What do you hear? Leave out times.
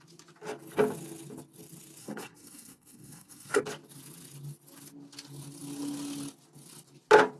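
Hand wire brush scrubbing a wet steel pincer in a plastic tub: repeated rubbing strokes of the steel bristles on the metal, taking off the rust loosened by electrolysis.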